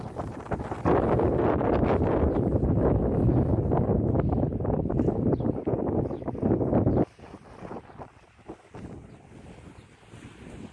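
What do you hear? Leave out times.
Wind buffeting a phone's microphone.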